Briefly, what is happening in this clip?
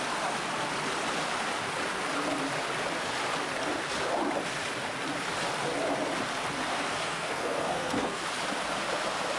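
Water rushing along a steep paved street and its gutter in a steady, loud rush: stream water let out through a valve to wash the street.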